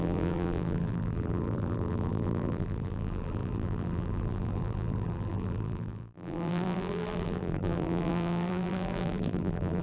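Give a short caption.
Straight-piped exhaust of a 2004 Subaru WRX STI's turbocharged flat-four, heard from inside the cabin, running under load and cruising.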